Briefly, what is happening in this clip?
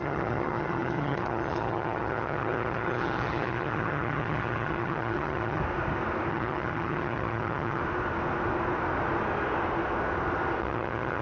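Douglas DC-8-72's four CFM56 turbofan engines running at taxi power: a steady jet whine over a rumble.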